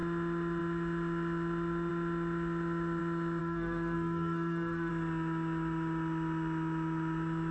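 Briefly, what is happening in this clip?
Finwing Penguin RC plane's electric motor and propeller running at a steady cruise throttle: a loud, steady whine heard from the camera mounted on the airframe, with wind rushing past.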